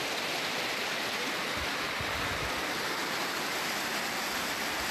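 Steady rushing of a flowing stream, with a few soft low thumps about one and a half seconds in.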